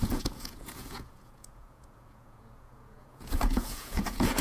Cardboard Box Opening
Several recordings of a cardboard box being opened at various speeds and urgency levels. Recorded on Blue Snowball for The Super Legit Podcast.
sliding, opening, open, foley, box, cardboard